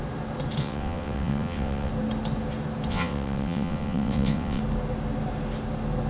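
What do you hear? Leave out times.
Scattered clicks of a computer mouse and keyboard, several in quick pairs.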